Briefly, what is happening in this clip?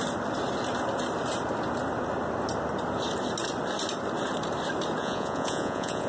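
Steel ramrods scraping and clicking in the barrels of flintlock muzzle-loading muskets as a squad rams cartridges home: scattered light metallic clicks over a steady hiss.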